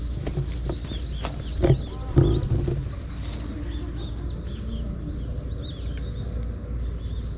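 Small birds chirping over and over in the background, short high chirps a few each second, over a steady low rumble. Two louder knocks come about one and a half and two seconds in.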